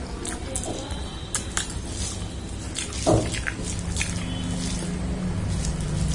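Wet squishing of cooked rice and potato curry mixed by hand on a stainless steel plate, with scattered short sharp clicks of fingers and food against the metal and of eating.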